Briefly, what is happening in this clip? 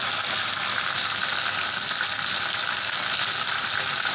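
Marinated chicken pieces deep-frying in hot oil: a steady sizzle thick with small crackling pops as the pieces fry through.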